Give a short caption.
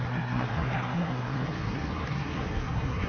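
Steady road traffic.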